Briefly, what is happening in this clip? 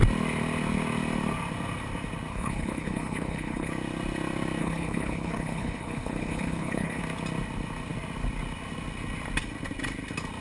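Dirt bike engine running while it is ridden over a rough trail, its revs rising and falling with the throttle, over a steady clatter and rattle of the bike on the bumpy ground.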